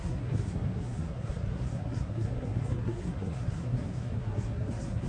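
Dry-erase marker writing on a whiteboard: a run of faint, short scratchy strokes, mostly in the second half, over a steady low room hum.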